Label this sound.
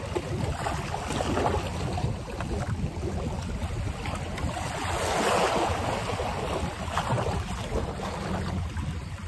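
wind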